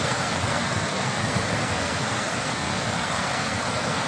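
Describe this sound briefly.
A river rushing over a low weir and around rocks: a steady, even rush of white water.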